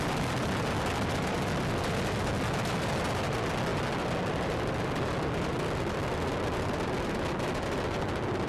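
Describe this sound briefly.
Space Shuttle Discovery's solid rocket boosters and main engines during ascent.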